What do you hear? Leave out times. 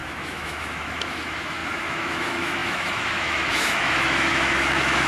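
A car coming along the road and passing close by.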